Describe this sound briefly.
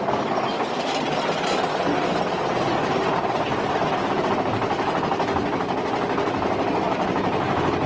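Mine-train roller coaster cars running along the track: a steady loud rumble and rattle of wheels on rails, heard from a seat on the train.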